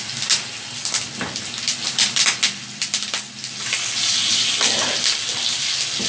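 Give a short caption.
Strips of pork belly sizzling as they fry in butter in a non-stick pan, with a utensil clicking and scraping against the pan as they are stirred and turned.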